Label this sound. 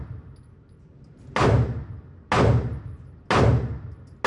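pistol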